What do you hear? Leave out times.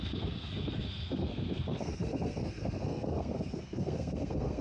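Union Pacific mixed freight train of covered hoppers and tank cars rolling past: a steady rumble of steel wheels on rail, with frequent clicks and clacks.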